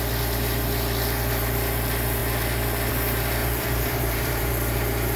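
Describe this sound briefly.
A steady, unchanging low hum with a faint hiss over it, like a running fan or appliance.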